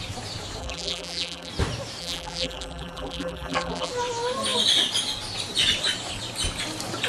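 Chickens clucking, with many short high falling chirps throughout and a wavering call about four seconds in. Light sloshing of water runs underneath as sliced eru leaves are rinsed by hand in a basin.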